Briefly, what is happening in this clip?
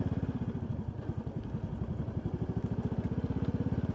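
Motorcycle engine running steadily while riding along.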